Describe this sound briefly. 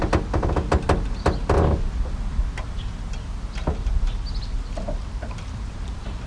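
Light clicks and knocks from fishing tackle being handled in an aluminium jon boat.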